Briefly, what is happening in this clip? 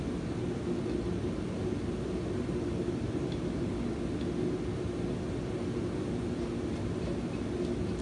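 Steady mechanical drone of a running machine, with a low hum that holds even throughout.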